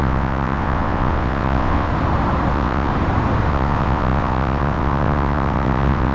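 Steady outdoor background rumble with a soft hiss, gently rising and falling in level, with no distinct events.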